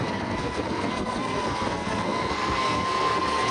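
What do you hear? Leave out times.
Sodi rental kart engine running under racing load, heard from the driver's seat.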